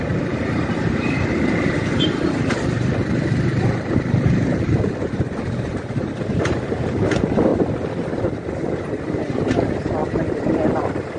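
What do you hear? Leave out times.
A small motorcycle's engine running steadily while it is ridden, heard from the rider's own position with road noise.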